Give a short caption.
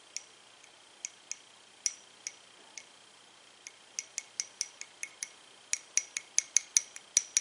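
Two sticks of white chalk tapped and clicked against each other.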